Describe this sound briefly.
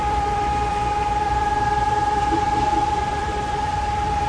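Civil-defence warning siren sounding one steady, unbroken tone during a siren test; in Germany a steady tone like this is the all-clear signal.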